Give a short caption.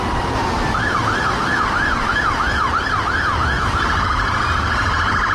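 Fire engine sirens sounding as appliances pass, several at once.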